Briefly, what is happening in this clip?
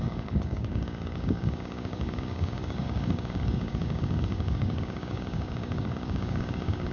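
Two-stroke chainsaw revved hard in about six bursts, each climbing to full speed and dropping back.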